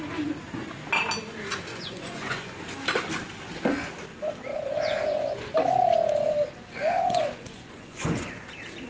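A dove cooing: three low, steady coo notes in a row about halfway through. Faint short bird chirps and light clicks sound around them.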